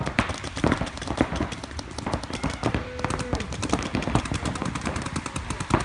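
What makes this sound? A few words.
paintball marker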